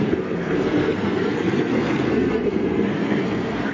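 Wind buffeting the microphone beside open harbor water: a steady rumble, mostly low in pitch, with the wash of small waves.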